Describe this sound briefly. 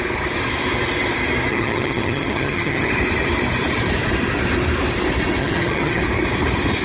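Freight train cars, covered hoppers and tank cars, rolling past close by.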